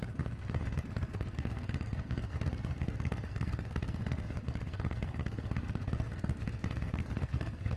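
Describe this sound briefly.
Harley-Davidson Forty-Eight's air-cooled 1200 V-twin running steadily through Vance & Hines aftermarket exhausts: a deep, even stream of sharp exhaust pulses with no revving.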